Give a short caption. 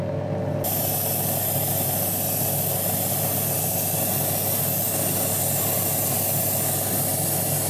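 Airbrush spraying paint onto a small die-cast metal model part: a run of short hissing bursts.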